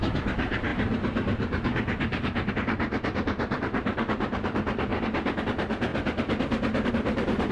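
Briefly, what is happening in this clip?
OO gauge model trains running on a layout.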